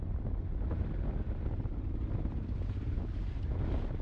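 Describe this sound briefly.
Honda Transalp motorcycle engine running steadily as the bike is ridden, with wind buffeting the microphone.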